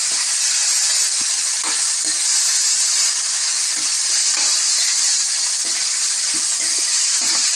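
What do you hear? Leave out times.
Cut green beans sizzling in hot oil in a metal wok while a metal spatula stirs them, with frequent irregular clinks and scrapes of the spatula against the pan over a steady sizzle.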